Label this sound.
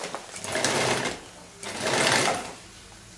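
sewing machine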